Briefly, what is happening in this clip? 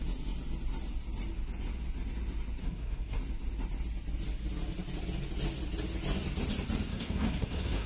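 1991 Toyota 4Runner's 3VZ-E V6 idling after an overhaul and sounding horrible, partly from an exhaust leak at the exhaust studs.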